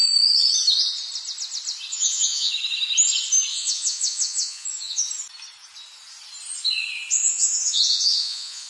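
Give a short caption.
Songbirds singing.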